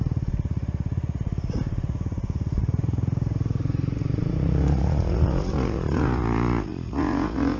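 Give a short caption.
Husaberg FE450 four-stroke enduro bike engine heard from the rider's helmet, revving up and down at low speed over rough rocky ground.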